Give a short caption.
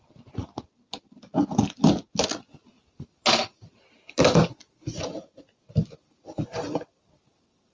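Cardboard subwoofer box being handled and opened: irregular crackles, scrapes and rustles of the cardboard and its taped seal.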